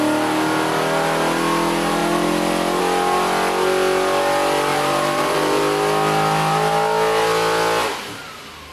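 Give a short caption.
407ci small-block Chevy V8 on an engine dyno, running a loud pull under load with its pitch climbing slowly as the rpm rises.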